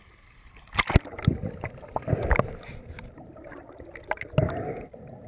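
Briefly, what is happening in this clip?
Muffled underwater sound heard through a waterproof camera housing: water gurgling and rushing.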